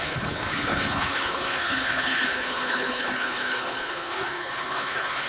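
Radio-controlled aerobatic helicopter flying overhead: its O.S. glow-fuel engine and rotor give a steady whine whose pitch drifts gently up and down.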